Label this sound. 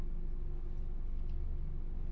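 car engine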